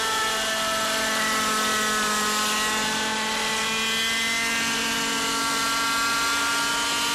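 Thunder Tiger Raptor model helicopter's .30 two-stroke glow engine running at flying speed, a loud steady buzz whose pitch shifts slightly up and down as the helicopter flies.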